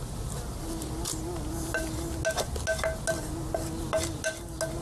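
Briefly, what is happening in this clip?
Eating with a wooden spoon from a ceramic bowl: many sharp clicks and scrapes of spoon on bowl, over an insect buzzing on and off.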